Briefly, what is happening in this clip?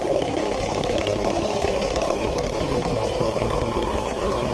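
Rental go-kart engine running at speed, heard on board.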